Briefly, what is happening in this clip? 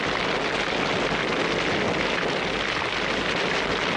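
A large fire burning, a steady rushing noise dotted with frequent sharp crackles.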